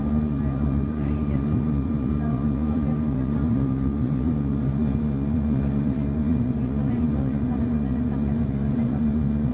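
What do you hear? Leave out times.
Jet airliner cabin noise heard over the wing.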